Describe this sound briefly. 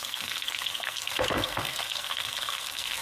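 Chopped onion sizzling as it fries in hot oil in a pan, stirred with a utensil.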